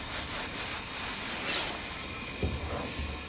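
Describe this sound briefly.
Metal cookware scraping and rubbing on the grate of a two-burner camp stove.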